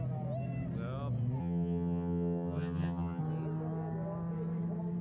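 Autocross race car engines running on a dirt track, one steady engine note rising slowly in pitch as a car accelerates, with voices breaking in near the start and about two and a half seconds in.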